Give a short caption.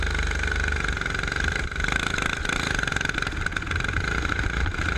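Racing kart's small single-cylinder engine running continuously, heard close up from on board as the kart rolls out and laps a dirt oval.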